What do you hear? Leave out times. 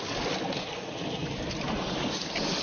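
Wind buffeting the microphone over the steady wash of the sea against the rocky shore.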